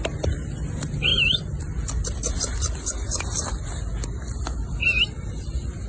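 German Shepherd puppies rustling through grass and clover, with scattered small clicks and crackles over a steady high hiss. Two short, high warbling squeaks, one just over a second in and one about five seconds in.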